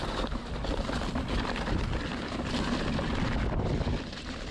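Wind buffeting the microphone of a camera on a moving mountain bike: a loud, steady low rumble.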